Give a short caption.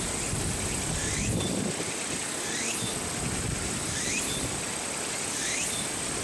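Insects calling.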